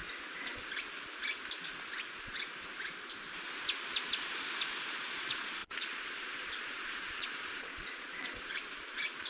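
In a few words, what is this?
hummingbird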